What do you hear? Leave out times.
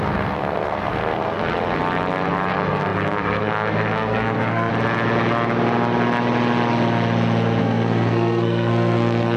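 1954 de Havilland Beaver floatplane's Pratt & Whitney R-985 radial engine and propeller running continuously as it taxis on floats.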